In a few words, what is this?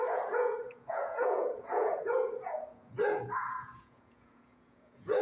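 dog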